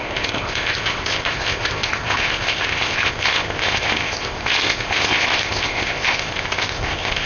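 Plastic snack wrapper crinkling in the hands, a run of irregular small crackles and clicks.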